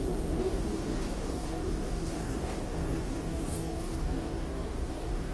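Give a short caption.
Toronto subway train running, heard from inside the car: a steady rumble of wheels on rails with a thin steady whine over it and a few faint ticks.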